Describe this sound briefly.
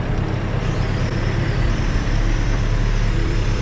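Diesel engine of a farm loader running steadily while its bucket scoops and tips wood chip, with a few sharp knocks of the steel bucket on the concrete floor and hopper.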